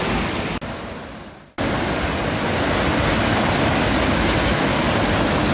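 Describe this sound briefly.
Mountain stream rushing through rapids between boulders, a steady whitewater rush.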